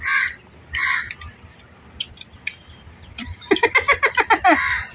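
Two short, noisy eating sounds from people eating with their hands, then a woman laughing in quick bursts for about a second near the end.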